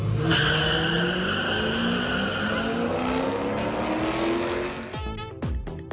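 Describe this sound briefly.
Drag-racing cars launching and accelerating hard down the strip, engine pitch climbing steadily through the run.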